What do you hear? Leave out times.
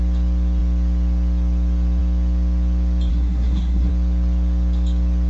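Steady electrical mains hum from the recording chain, one unchanging low buzz with its overtones, with a few faint ticks.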